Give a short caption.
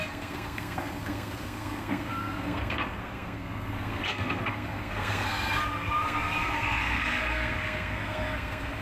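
Excavator's diesel engine running steadily while it digs and loads soil, with scattered sharp metal clanks and short squeaks from the bucket and arm.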